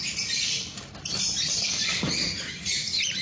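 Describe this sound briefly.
Guinea pigs and parrots, sun conures and a lorikeet, biting and chewing a whole apple up close: repeated bursts of crisp crunching and nibbling that come in quick clusters.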